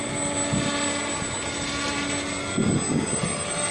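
Twin 2212 1400 kV electric motors spinning 8×3.8 pusher propellers on an RC plane in flight, giving a steady motor-and-prop hum. About three seconds in the steady tone stops and a few rough bursts of noise follow.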